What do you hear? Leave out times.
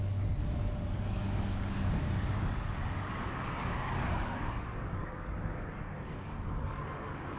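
Road traffic: a steady rumble of engines and tyres.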